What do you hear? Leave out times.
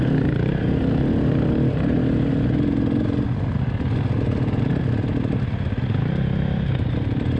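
Enduro motorcycle engine running under way, its revs rising and falling as the bike rides.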